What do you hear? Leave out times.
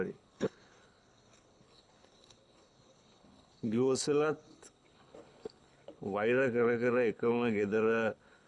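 Crickets chirping steadily, a thin high trill with a pulsing chirp over it. A voice speaks four short phrases over them.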